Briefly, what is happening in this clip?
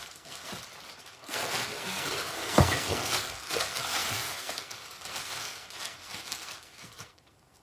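Clear plastic wrapping crinkling and rustling as it is pulled and stripped off a new fishing rod.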